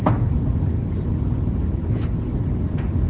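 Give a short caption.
Low steady room rumble.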